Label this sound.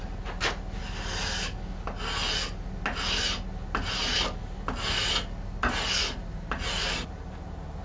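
wood rasping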